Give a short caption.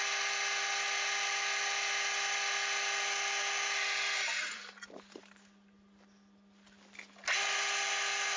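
Metal lathe cutting a spinning workpiece held in a three-jaw chuck.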